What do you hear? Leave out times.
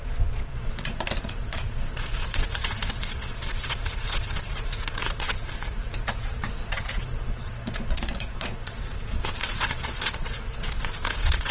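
Stack of US paper banknotes being flicked through and counted by hand, a fast, irregular run of crisp paper clicks and rustles, played sped up.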